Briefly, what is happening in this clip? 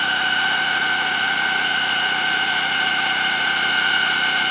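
Small Honda petrol engine running steadily, spinning the motorcycle's front wheel fast while the front brake is held lightly on, so the shoes, coated in fine grinding paste, rub the high spot of the slightly out-of-round drum that causes brake judder. A steady whine throughout.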